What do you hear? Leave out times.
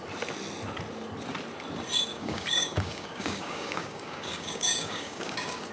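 Dishes and eating utensils clinking and knocking at a meal table: scattered light clicks and short clinks.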